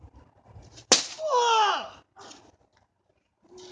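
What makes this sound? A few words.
spear impact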